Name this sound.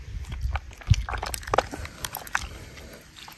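slime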